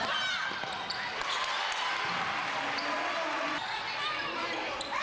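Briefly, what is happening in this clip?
Basketball game sounds: a ball bouncing on the hardwood court, several short squeaks of sneakers on the floor, and the chatter of voices from players and crowd throughout.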